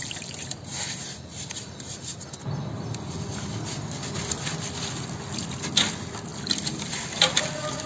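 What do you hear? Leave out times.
Dry sandy soil crumbled in the hands and poured into a basin of water: a gritty hiss of falling grains mixed with trickling and dripping, with scattered sharper crunches.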